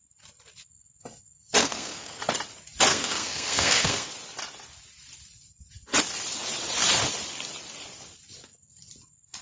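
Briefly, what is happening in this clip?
Oil palm fronds being cut with a long-pole sickle (egrek) and falling.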